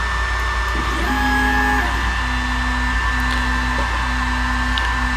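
TwoTrees TS2 diode laser engraver's stepper motors whining through a run of quick gantry moves, each a steady pitched tone lasting about a second with short breaks between, over a steady fan hum.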